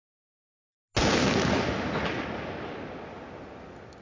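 A single loud gunshot about a second in, its echo dying away slowly over about three seconds, out of dead silence.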